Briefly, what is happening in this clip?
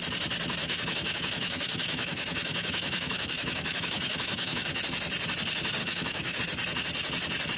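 Steam launch pumping: a steam-driven pump aboard a small steam boat working steadily, giving an even, hissing, rasping run with no pauses.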